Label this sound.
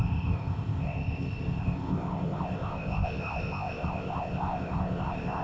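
parade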